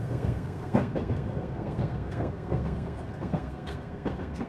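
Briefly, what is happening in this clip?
Interior running noise of a 185 series electric multiple unit at speed: a steady rumble of wheels on rail.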